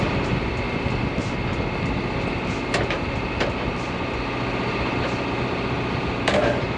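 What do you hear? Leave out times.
Isuzu NPS 4x4 truck driving.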